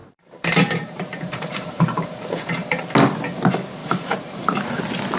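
Corgi puppy moving about on a tile floor: a run of small, irregular clicks and clinks, starting about half a second in, with one sharp knock about three seconds in.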